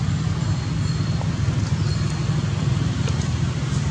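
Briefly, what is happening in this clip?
A steady low rumble of background noise.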